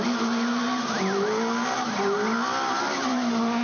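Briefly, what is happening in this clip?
Rally car engines revving hard one after another on a gravel stage, each note climbing and stepping through gear changes as the car accelerates past, with tyres skidding on gravel.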